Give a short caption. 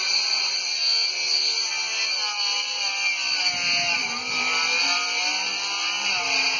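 Power saw cutting through 2x4 lumber, running loud and steady with a pitch that wavers up and down as it cuts.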